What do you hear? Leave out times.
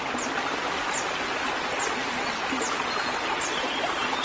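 Stream water running in a steady rush and trickle.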